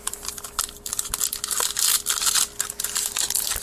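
Foil trading-card pack wrapper being torn open and crinkled by hand, a dense run of crackles from about a second in.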